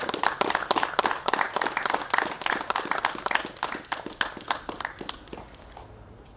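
Audience applauding, a dense patter of clapping that swells quickly and dies away over the last couple of seconds.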